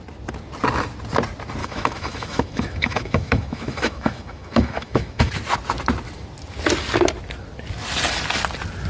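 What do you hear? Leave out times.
Plastic car trim and clips being handled: irregular clicks and knocks, with a few short rustles.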